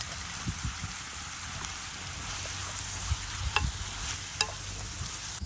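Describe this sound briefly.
Samosas frying in hot oil: a steady sizzle with scattered pops and light taps.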